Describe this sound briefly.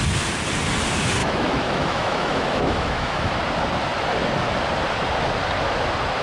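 Whitewater rushing through a river rapid below a mill weir: a steady, loud churning of water.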